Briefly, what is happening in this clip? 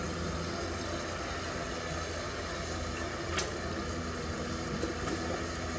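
Caterpillar 320D excavator's diesel engine running steadily under load as the machine swings and moves its arm, with a few sharp knocks.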